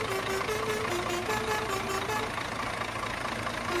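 A truck engine sound running steadily with quick even pulses, with a simple tune of short stepping notes playing over it.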